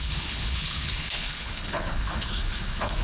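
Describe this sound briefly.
Shellfish (abalone, turban shell and clams) sizzling on a barbecue grill over coconut-shell charcoal: a steady hiss with many small crackles and sharp pops.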